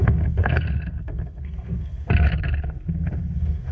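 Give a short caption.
Musto Performance Skiff sailing fast through choppy water: water rushing and splashing against the hull, with irregular louder splashes. Heavy wind buffeting on the microphone runs underneath.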